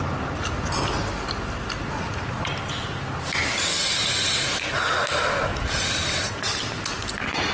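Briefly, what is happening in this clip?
Close-up eating sounds of instant noodles: many sharp wet smacks and clicks of chewing.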